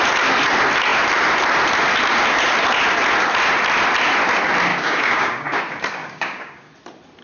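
Audience applauding: a loud, dense round of clapping that thins out about four and a half seconds in to a few last claps and dies away.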